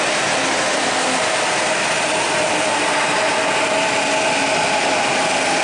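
Hanshin electric train running slowly past: a steady rumble of wheels on rail with an electric motor whine held at one pitch.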